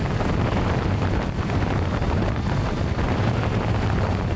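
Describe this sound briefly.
Steady rushing noise of wind buffeting the camera microphone, heaviest in the low end with a low hum under it.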